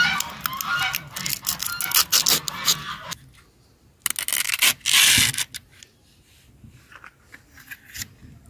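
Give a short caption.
Small dried fish being pushed onto a stick through their heads: irregular crackling and crunching clicks.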